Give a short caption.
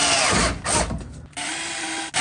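Power drill running in a series of short trigger bursts, its motor speeding up and slowing with each pull, as a small bit bores pilot holes into the truck's steel frame where the metal is double thickness.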